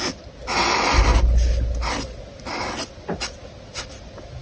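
Black marker rustling faintly across sketchbook paper in several short strokes, filling in black stripes.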